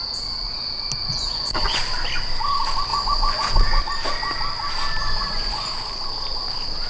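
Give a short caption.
Outdoor morning ambience: birds calling in short chirps and a trill, over a steady high-pitched insect drone.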